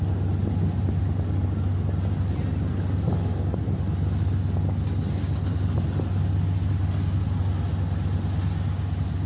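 Steady low rumble of wind buffeting the microphone, mixed with the outboard engine of a small police boat running slowly on the water.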